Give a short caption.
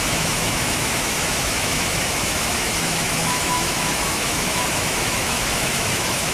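Heavy rain falling in a steady hiss, splashing into puddles on a muddy farmyard.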